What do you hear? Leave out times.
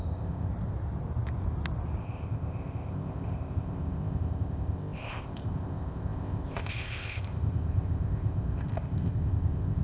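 Steady high-pitched chorus of insects such as crickets over a low rumble.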